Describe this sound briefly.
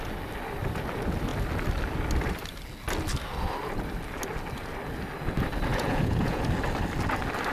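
Wind buffeting an action camera's microphone as a mountain bike rolls fast down a gravel trail, with tyre noise on loose gravel and scattered clicks and rattles from the bike.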